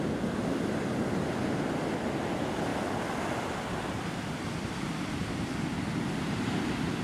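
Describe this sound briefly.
Ocean surf breaking and washing up a sandy beach.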